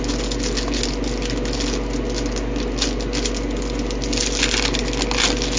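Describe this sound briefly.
Thin plastic bags crinkling as they are handled.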